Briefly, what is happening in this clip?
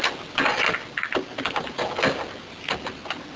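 Scattered sharp clicks and knocks of objects being handled, with quiet gaps between.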